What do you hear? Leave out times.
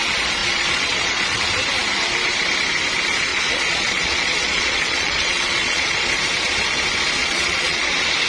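Band sawmill cutting lengthwise through a large acacia log, a steady high hiss of the blade in the wood over the running machine.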